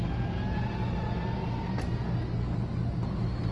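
RV's electric power awning motor retracting the awning: a click as it starts, then a steady motor hum with a faint whine slowly rising in pitch.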